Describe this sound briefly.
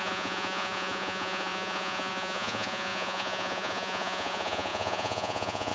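2002 Kawasaki KLR650's single-cylinder four-stroke engine idling.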